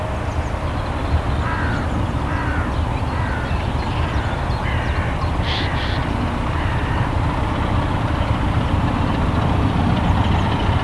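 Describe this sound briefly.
A bird, crow-like, calling in two runs of short, falling calls.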